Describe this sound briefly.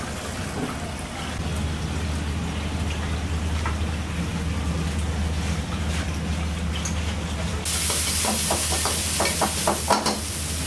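A steady low hum.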